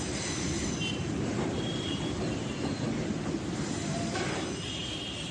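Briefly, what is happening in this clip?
DEMU passenger train running, heard from its open doorway: a steady rumble of wheels on rail with several spells of high-pitched wheel squeal.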